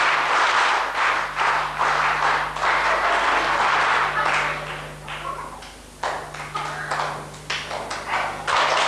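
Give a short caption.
An audience clapping.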